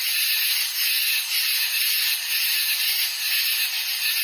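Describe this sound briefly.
Katydids calling: a high-pitched, raspy, hissing buzz repeated in quick, even pulses.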